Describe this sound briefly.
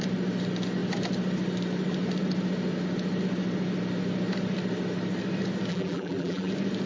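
An engine running with a steady low hum, and light scattered clicks and taps as the clips of a truck's air cleaner housing cover are worked by hand.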